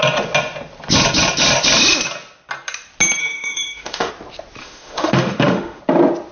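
Pneumatic impact wrench run for about a second to back off the screw of a ball joint press, then metal clanks and a ringing clink as the press and tools are handled and set down, with a sharp knock near the end.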